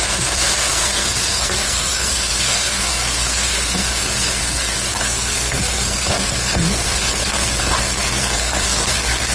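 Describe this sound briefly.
Sliced onions and bell peppers sizzling in hot oil in a frying pan, stirred now and then with a wooden spatula that gives faint scattered scrapes and ticks.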